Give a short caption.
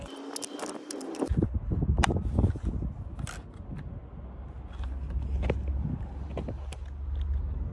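Sharp plastic clicks and handling noises from a hand-held RC transmitter and car chassis being handled and switched on, over a steady low rumble.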